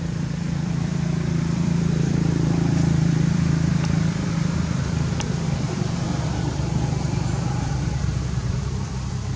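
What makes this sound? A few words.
vehicle engine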